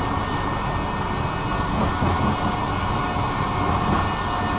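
Electric tram running along its track, heard from inside the car: a steady rumble of wheels on rails with a steady whine from the motors.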